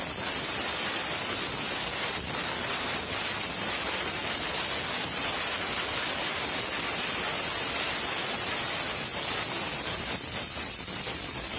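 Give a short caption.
Clear Water CUT40B self-blowing plasma cutter, air supplied by its built-in compressor, cutting slowly through thick steel: a loud, unbroken rushing hiss of the arc and air jet with a steady high-pitched hiss on top.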